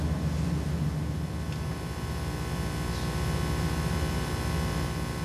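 Steady low hum of a hall's background noise, with a faint electrical buzz of many steady tones above it.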